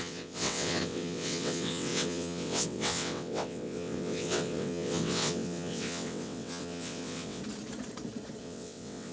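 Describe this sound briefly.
Kitchen sounds of a mug of tea being made: a steady hiss of water, with scattered sharp clinks and knocks of the mug and utensils.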